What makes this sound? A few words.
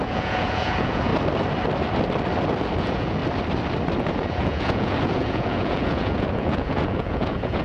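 jet airliner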